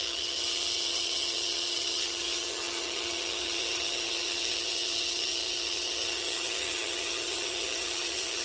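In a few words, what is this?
air compressor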